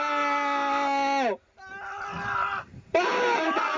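A man's excited, drawn-out shout, held at one pitch for about a second and a half, then, after a quieter gap, another loud shout starting about three seconds in, falling in pitch.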